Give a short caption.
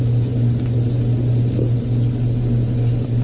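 Steady low hum and hiss from lit commercial gas range burners, with a ribeye steak sizzling in a ridged grill pan over the flame.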